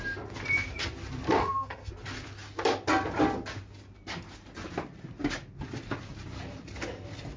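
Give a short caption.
Knocks and clatter of a metal space heater being lifted and carried.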